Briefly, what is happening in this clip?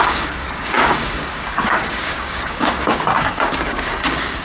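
Footsteps crunching and scraping over debris on a floor, an irregular scatter of faint cracks and clicks with a few sharper snaps.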